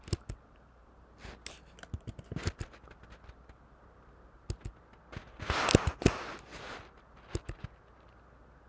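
Computer keyboard keys being typed in short irregular bursts of clicks, with the busiest and loudest flurry a little past the middle.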